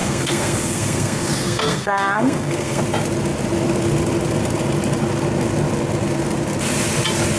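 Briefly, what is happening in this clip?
Food sizzling in oil in a wok while a metal spatula stirs fusilli pasta with chicken and mushrooms.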